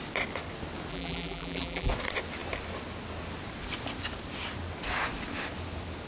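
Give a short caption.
Handling noise from a plastic Penny skateboard being moved and picked up: a few scattered light knocks and clicks amid soft rustling.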